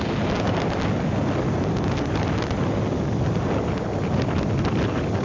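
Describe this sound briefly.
Wind buffeting the microphone of a phone on a moving motorcycle, over the steady run of the engine and tyres on the road.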